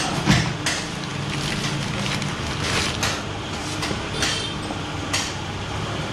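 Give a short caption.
Metal clinks and clanks as a new steel rear sprocket is handled and fitted onto a motorcycle's rear wheel hub.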